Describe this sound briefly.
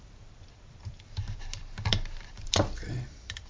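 Small screwdriver clicking and scraping in the screw terminal of a DC-DC buck-boost converter board as a wire is fastened, with light taps from handling the board and its plastic case. The clicks come irregularly.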